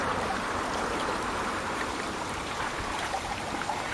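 Shallow stream trickling steadily, a soft even rush of running water.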